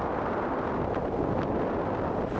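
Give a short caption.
Wind rushing over the camera microphone of a skier going downhill at speed: a loud, steady roar.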